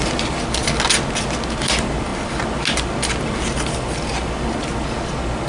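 Thin cardboard lipstick box being opened and torn by hand: a few faint crinkles and sharp paper clicks, the sharpest about one and a half seconds in.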